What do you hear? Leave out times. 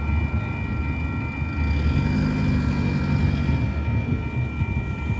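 TranzAlpine passenger carriages rolling past over a level crossing with a steady low rumble, while the crossing's warning bells ring without a break.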